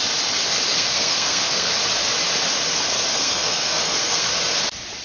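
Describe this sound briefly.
Steady rush of water from a small waterfall and rocky mountain stream.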